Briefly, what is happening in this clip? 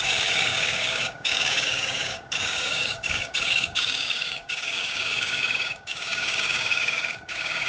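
Turning tool cutting a large spinning wood blank on a lathe: a scraping rasp as shavings tear off.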